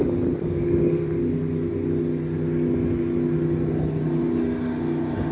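Motorboat engine running steadily, a low drone whose pitch shifts slightly now and then.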